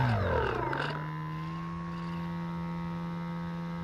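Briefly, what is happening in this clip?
Motor and propeller of a radio-controlled model airboat running as a steady whine.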